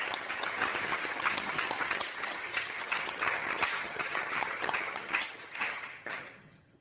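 Audience applauding: dense clapping from many hands that thins and fades out about six and a half seconds in.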